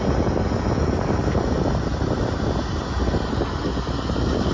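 Kobelco crawler excavator's diesel engine running steadily under load as the machine digs soil and swings a loaded bucket over to a dump truck.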